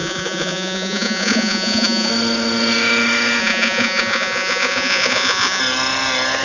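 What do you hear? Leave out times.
Aeolus 50 nitro RC helicopter's glow engine running.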